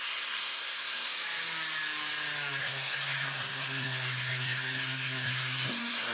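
Big die grinder running continuously, grinding into burnt fiberglass; its tone sinks slowly as it bears into the material and shifts abruptly about five and a half seconds in.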